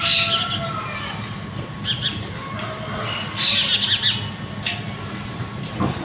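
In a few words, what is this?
bird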